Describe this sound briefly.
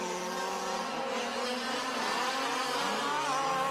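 Several fifth-scale petrol RC cars' small two-stroke engines running together, overlapping, their pitches repeatedly rising and falling as they accelerate and back off around the track.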